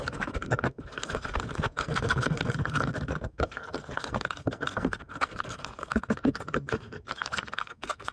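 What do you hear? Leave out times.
Plastic stirring stick scraping and clicking against a plastic tub as it whips body wash and torn cardboard pieces, the stage of mixing it until it turns bubbly and thick. A fast, unbroken run of small scrapes and ticks, with a few brief breaks.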